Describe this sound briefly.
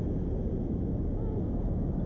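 Loud, steady rumbling noise of wind buffeting the camera microphone, with no rhythm or pitch to it.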